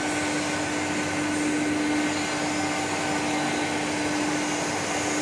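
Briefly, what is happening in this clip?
Industrial plastic film machinery running steadily: a constant mechanical hum with a fainter high whine over an even rushing noise.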